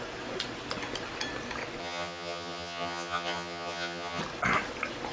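Eating sounds: scattered small clicks and taps of utensils against a plate while fried noodles are eaten, with one louder knock about four and a half seconds in.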